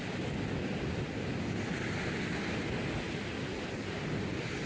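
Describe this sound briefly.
Ocean surf.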